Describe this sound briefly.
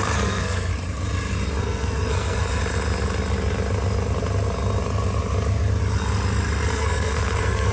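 Gas-powered hedge trimmer running as it shears a shrub.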